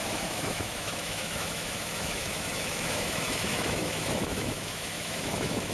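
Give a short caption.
Kubota M7151 tractor's 6.1-litre four-cylinder diesel engine running steadily as it pulls a working Kubota BF3225 round baler.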